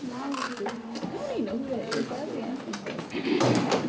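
Classroom chatter: several students talking quietly at once, with a few light clicks and one louder clatter near the end.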